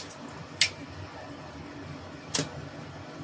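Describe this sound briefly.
Small wet clicks and squishes of raw shrimp being peeled by hand, the shells and heads snapping off.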